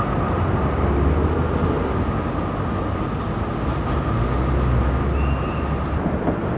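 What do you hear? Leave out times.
Tram and electric suburban train running on steel rails.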